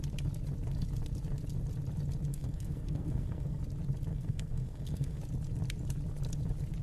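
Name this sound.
rumble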